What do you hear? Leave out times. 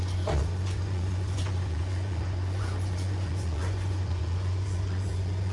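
Steady low mechanical hum, like an idling engine or machinery, at an even level.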